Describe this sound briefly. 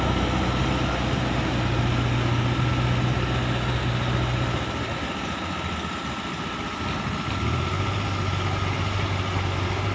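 JCB 3DX backhoe loader's diesel engine running steadily as the machine drives and grades a dirt road with its loader bucket.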